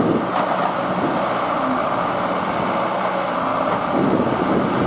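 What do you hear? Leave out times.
Diesel engines of a Caterpillar 424B backhoe loader and a Mahindra tractor running steadily.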